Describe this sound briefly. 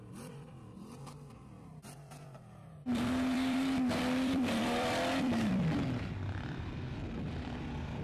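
Off-road 4x4 engines revving hard under load while climbing sand dunes. First come several quick rises and falls in revs.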